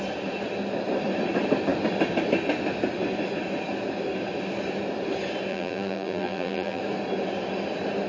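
Railroad tank cars of a freight oil train rolling past close by: a steady rumble of steel wheels on rail with a low hum underneath, and a short run of louder clacks about one and a half seconds in.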